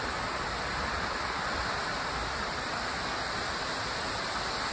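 Steady faint outdoor hiss of wind and rustling vegetation, with no distinct train sound standing out.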